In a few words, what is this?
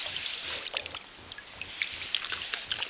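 water splashing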